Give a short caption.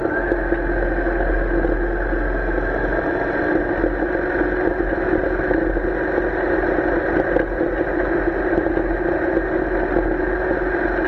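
Royal Enfield Interceptor 650's parallel-twin engine running at a steady cruise of about 3,000 rpm while the motorcycle is ridden, heard close to the bike.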